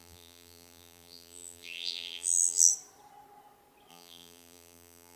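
European robin singing: one short phrase of rapid, high, thin notes about one and a half to two and a half seconds in, with fainter high whistles before and after.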